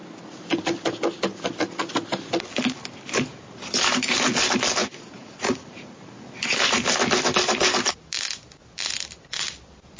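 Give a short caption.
Slime being pressed and squeezed by hand, crackling and popping in quick runs of sharp clicks.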